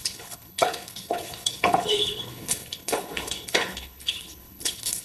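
Mustard seeds and curry leaves frying in hot oil, a steady sizzle with irregular sharp pops as the seeds splutter. A wooden spatula stirs and knocks against the pan.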